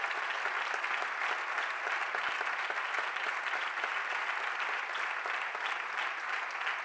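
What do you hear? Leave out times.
Audience applauding.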